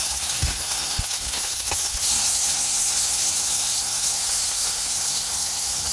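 Paneer cubes shallow-frying in a little refined oil in a kadai: a steady sizzle that gets louder about two seconds in.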